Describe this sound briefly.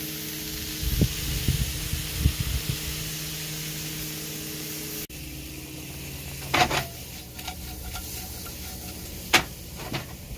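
Shrimp sizzling steadily in a hot frying pan.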